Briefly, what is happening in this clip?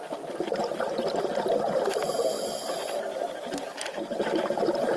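Scuba diver breathing through a regulator underwater.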